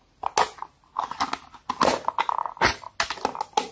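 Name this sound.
crinkling sheet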